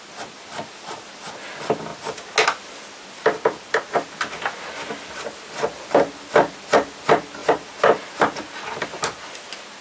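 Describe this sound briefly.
Irregular sharp clicks and scraping from hand work on the plastic chassis of a Vorwerk VR100 robot vacuum being dismantled.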